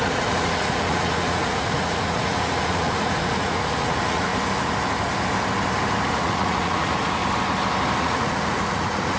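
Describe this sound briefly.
Motorboat engine running steadily under way.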